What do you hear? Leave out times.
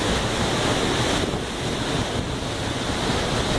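Waterfall pouring into its pool close by, a loud, steady rush of water.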